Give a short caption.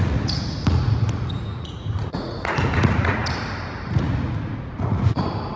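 Basketball dribbling and bouncing on a hardwood gym floor in repeated runs of sharp bounces, with short high sneaker squeaks on the court between them.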